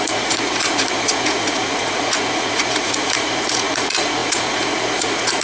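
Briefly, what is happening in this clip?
Lock pick clicking against the pins of a Defiant five-pin lock during single-pin picking.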